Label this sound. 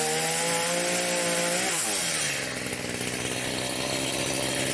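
chainsaw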